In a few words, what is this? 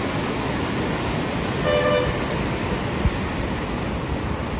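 waterfall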